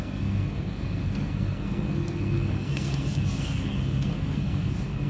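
Distant city traffic: a steady low rumble of cars and trucks on the elevated toll road and the street below.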